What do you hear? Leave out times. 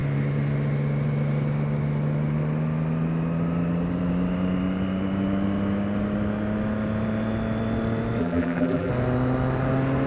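Motorcycle engine heard from the rider's seat, rising slowly in pitch as the bike accelerates.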